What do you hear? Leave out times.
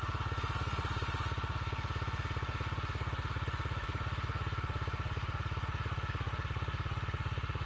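Power ice auger drilling holes through lake ice.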